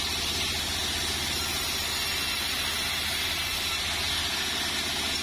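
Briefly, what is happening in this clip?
Sawmill bandsaw running steadily, its blade ripping sengon planks into 3x5 strips, over a constant low hum from the machine.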